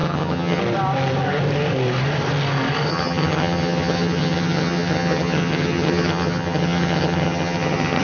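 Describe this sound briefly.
Several front-wheel-drive race cars running on a dirt figure-eight track, their engines overlapping and revving up and down as they speed up and back off.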